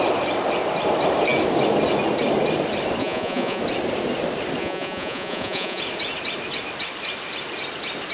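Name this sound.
thunder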